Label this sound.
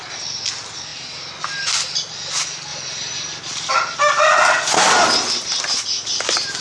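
bird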